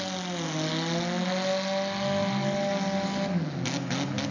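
Demolition derby car engines running hard at high revs while one car shoves against another, with a hiss over them until the revs ease about three and a half seconds in. Several sharp knocks come near the end.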